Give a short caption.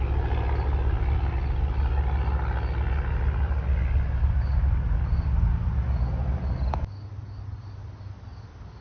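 Single-engine Cessna's piston engine and propeller droning steadily as it climbs out after takeoff, over a steady high insect buzz.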